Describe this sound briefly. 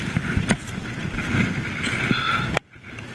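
Kawasaki dirt bike engine running and revving up and down as it rides a dirt trail. The sound breaks off abruptly and resumes a few times.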